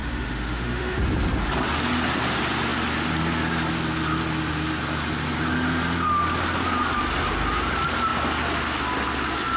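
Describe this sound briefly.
Jeep Wrangler JK engine running steadily.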